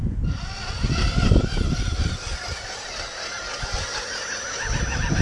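High whine of small electric motors on radio-controlled scale models, steady at first and wavering in pitch in the second half. Wind rumbles on the microphone throughout, easing off for a couple of seconds mid-way.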